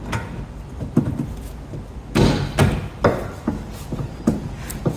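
Rear brake caliper being handled and fitted back over the brake disc: a string of short, sharp knocks and clunks, the loudest about two and a half seconds in.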